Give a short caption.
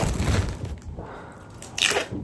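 Thin clear plastic wrapping crinkling and tearing as it is pulled off a Funko Pop's cardboard box.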